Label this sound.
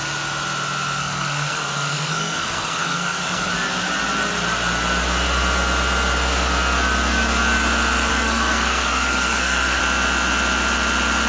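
belt grinder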